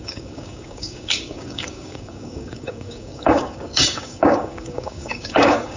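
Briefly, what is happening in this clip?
A child chewing a mouthful of crab cake.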